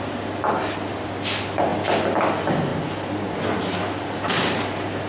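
Several short knocks and clatters of a component being handled on a table, the loudest about four seconds in, over a steady low hum.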